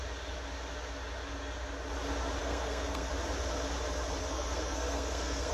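High-pressure sewer jetting heard inside a storm drain culvert: a steady low rumble with a rushing hiss as the jetter hose works through the pipe and water flows along the bottom. The noise gets a little louder about one and a half seconds in.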